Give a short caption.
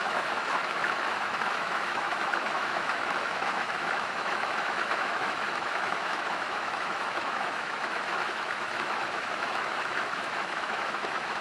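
Steady rain pattering throughout.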